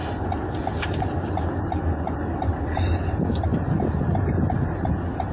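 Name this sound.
turn signal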